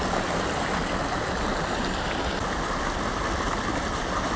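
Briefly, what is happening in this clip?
Creek water rushing over a small drop, a steady, even rush of flowing water.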